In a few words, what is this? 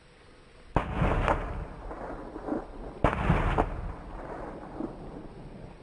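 gunshot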